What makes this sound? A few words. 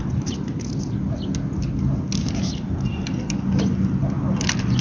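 chukar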